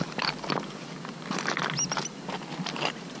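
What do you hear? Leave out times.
Footsteps on stony ground and through grass: irregular steps, knocks and scuffs of people walking down a rocky bank.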